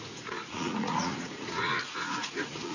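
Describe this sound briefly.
African buffalo bawling.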